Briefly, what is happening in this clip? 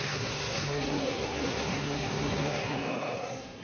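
LMW CNC machining centre face milling metal: the cutter's steady cutting noise over the spindle's hum.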